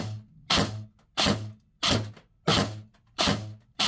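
Double Bell SR25 airsoft electric rifle (AEG) firing single shots in semi-auto with 0.40 g BBs through a chronograph, about seven shots at an even pace of roughly one every 0.7 s. Each shot is a sharp crack with a short tail.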